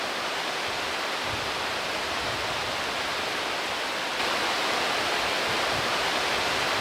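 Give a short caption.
Oulankoski rapids on the Oulanka River.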